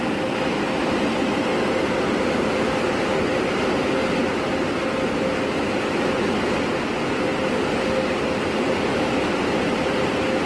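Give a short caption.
Automatic car wash air dryer blowers running, a loud steady rush of air with a constant hum.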